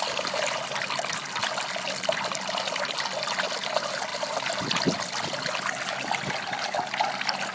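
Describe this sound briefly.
Water running steadily from the spout of a stainless-steel dog water fountain bowl, splashing as a dog drinks from it. A few short knocks sound over it.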